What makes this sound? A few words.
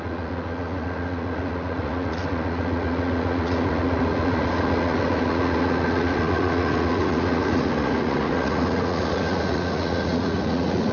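diesel locomotive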